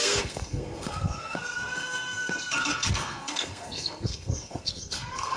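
An animal's long, drawn-out call with a slightly arching pitch, from about a second in, and a shorter call near the end. A loud thump comes just after the start.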